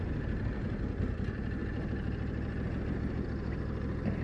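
Ducati motorcycle engine running steadily at low revs as the bike rolls slowly onto gravel.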